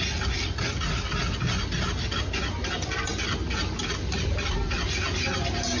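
Wire whisk stirring a hot liquid gelatin mixture in a metal saucepan, mixing in sugar: the wires scrape and tap against the pan in many quick, uneven strokes.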